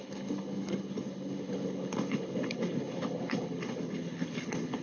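Pieces of dry wood knocking and scraping against each other as they are stacked by hand into the opening of a mud kiln: a few sharp, irregular knocks, the loudest near the end, over a faint steady hum.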